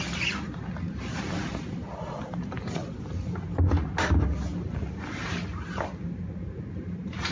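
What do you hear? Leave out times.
Handling noises of front-loading Miele washing machines being set up: towels rustling into the drum, a series of knocks and clicks from the door and detergent drawer.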